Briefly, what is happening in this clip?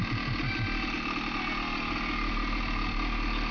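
Yamaha YZ250 two-stroke dirt-bike engine running steadily at low speed and idling as the bike rolls up and comes to a stop.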